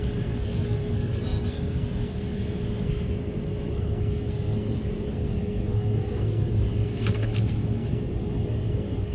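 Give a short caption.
Outdoor ambience: a steady low rumble under a faint steady hum, with short high bird chirps scattered throughout.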